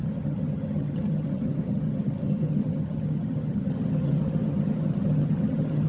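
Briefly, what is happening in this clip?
Steady low drone of a ship's machinery and ventilation, unchanging, with a few faint clicks now and then.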